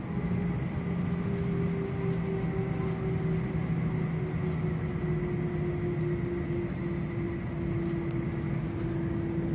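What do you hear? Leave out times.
Jet airliner cabin noise while taxiing: the engines run at a steady hum with a low drone.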